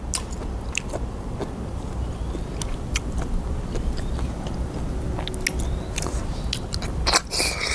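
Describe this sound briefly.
Close-up eating sounds of cooked river snails being sucked out of their shells: wet slurps and chewing with small sharp clicks. The shell tips have been cut off so the meat sucks out easily.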